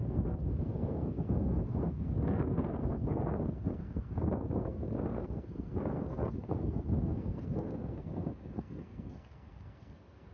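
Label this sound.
wind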